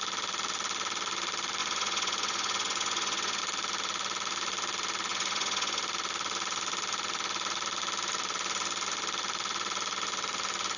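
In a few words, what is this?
drone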